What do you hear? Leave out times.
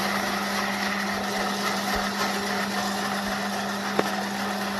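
Small benchtop metal lathe running at a steady speed with a constant hum, spinning a modified rotary grater drum in its chuck while vegetables are pressed in and grated.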